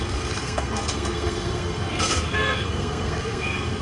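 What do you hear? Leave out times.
Steady street-stall noise with traffic and short vehicle horn toots.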